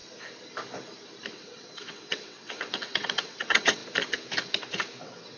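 Computer keyboard typing: a few single clicks, then a quick run of keystrokes lasting about three seconds as a short name is typed in.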